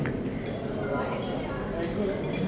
Modra CVUT Menza, lunchtime
students restaurant at the Technical Universty Prague.
February 2012